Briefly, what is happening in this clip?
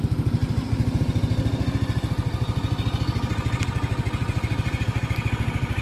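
Yamaha NMAX 155's single-cylinder four-stroke engine idling steadily through an MT8 Racing aftermarket exhaust, a constant even hum with no revving.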